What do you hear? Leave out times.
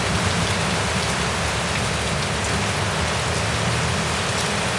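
Heavy rain pouring steadily: a torrential thunderstorm downpour hitting the ground and nearby surfaces at a constant, even level.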